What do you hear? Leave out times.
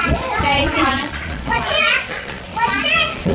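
Young children chattering and calling out in high voices while playing.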